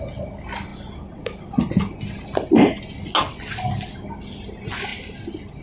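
Hand squeezing and tossing grated beetroot, cabbage and carrot in a stainless steel bowl: soft, irregular wet squishing and rustling, with a few sharp clicks around the middle, the loudest about three seconds in.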